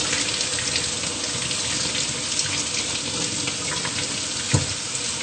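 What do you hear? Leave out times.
Kitchen sink tap turned on and running steadily as a whole fish is rinsed under it, with a few sharp knocks as it is handled in the sink.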